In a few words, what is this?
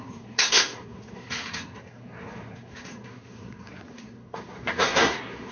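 washing machine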